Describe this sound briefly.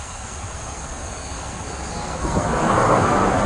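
A vehicle crossing the road bridge overhead.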